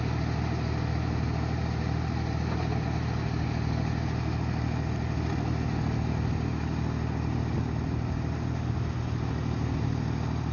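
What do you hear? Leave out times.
John Deere 5045D tractor's three-cylinder diesel engine running steadily under load as it works through deep mud.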